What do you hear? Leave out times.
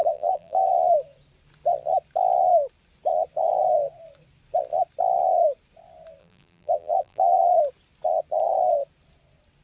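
Spotted dove cooing: short coos in groups of two or three.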